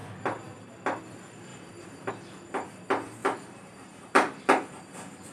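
Chalk writing on a chalkboard: about nine short, sharp taps and scratches at uneven intervals as a word is written out.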